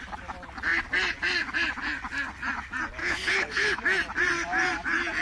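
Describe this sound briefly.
A flock of domestic ducks quacking in rapid, overlapping runs, in loud bouts with quieter stretches between.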